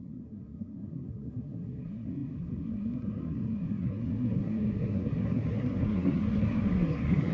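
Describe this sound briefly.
A deep rumbling roar fades in from silence and grows steadily louder, spreading from a low rumble into a fuller hiss.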